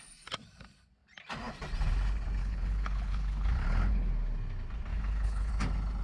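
Loaded logging truck's diesel engine, nearly silent at first, starts up about one and a half seconds in and then runs loudly with a heavy low rumble. The truck is bogged with its rear wheel sunk in mud.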